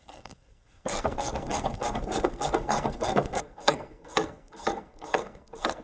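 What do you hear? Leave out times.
Socket ratchet clicking as it turns out the half-inch bolts holding the washer fluid reservoir.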